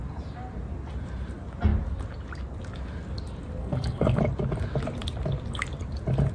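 Hands pressing pieces of bread into liquid in a ceramic bowl: soft wet squelches and small drips, most of them in the second half, with a single light knock about two seconds in.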